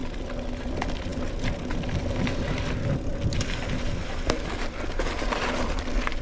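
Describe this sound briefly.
Mountain bike rolling along a dirt single-track: tyre noise on the packed trail with frequent rattles and clicks from the bike over bumps, over a low rumble of wind on the microphone.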